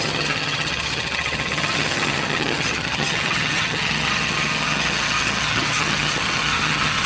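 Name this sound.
autorickshaw engine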